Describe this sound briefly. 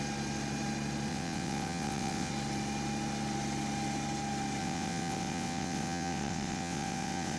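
Yanmar C30R crawler carrier's diesel engine running steadily as the loaded machine drives along on its tracks, with a steady higher whine over the engine note.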